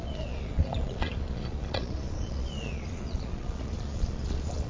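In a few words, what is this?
bird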